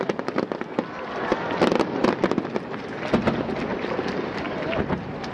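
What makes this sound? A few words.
fireworks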